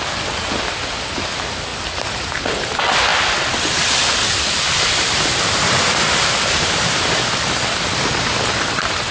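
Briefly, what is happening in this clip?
Freezing rain falling steadily on ice-coated trees and frozen ground, a constant pattering hiss, with scattered sharp cracks and clatters.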